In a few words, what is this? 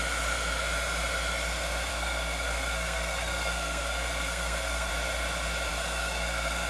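blower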